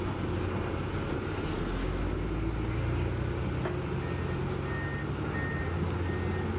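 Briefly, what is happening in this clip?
Komatsu PC210 hydraulic excavator's diesel engine running steadily under digging load, with a steady low hum.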